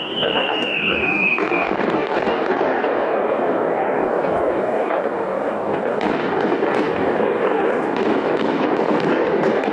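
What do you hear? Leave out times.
Aerial fireworks bursting, with pops and bangs and the crackle of shells.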